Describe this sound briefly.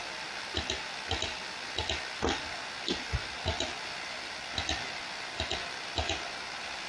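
Computer mouse button clicking at an irregular pace, single clicks and quick pairs.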